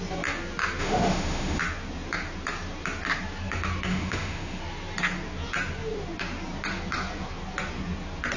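Rainbow silicone Pop It fidget toy having its bubbles pressed in one by one with the fingers: about twenty sharp pops at an uneven pace, one to three a second.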